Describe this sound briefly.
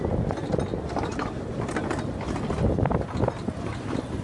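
Miniature train cars rolling along a small-gauge track: a steady low rumble with irregular clicks and knocks from the wheels on the rails.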